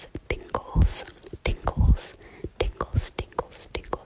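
Close-miked whispering broken up by sharp clicks and a few soft low thumps.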